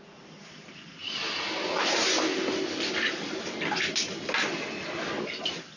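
Water splashing and sloshing in an ice-fishing hole, starting a little over half a second in and stopping near the end, with two sharp clicks in the middle of it.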